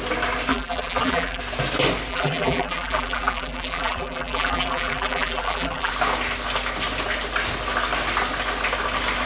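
Pot of ogbono soup simmering on the hob: a faint, steady bubbling with small pops and crackles, and a light knock about two seconds in.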